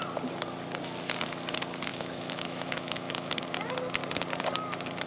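Campfire wood crackling and popping in a rapid, irregular stream of sharp snaps, over a steady low hum.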